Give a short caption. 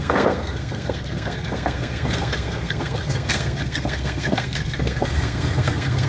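Sherman tank's engine running steadily at low revs as the tank crawls across a Bailey bridge, with a few sharp knocks over the steady rumble.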